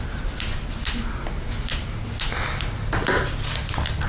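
Thin kami origami paper being handled and creased, with a handful of light, sharp ticks and crackles as a folding tool presses the fold and the hands flatten it.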